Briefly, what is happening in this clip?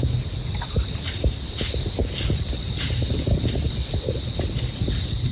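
Steady, high-pitched insect chorus droning without a break in autumn woods, with faint ticks and a low rumble underneath.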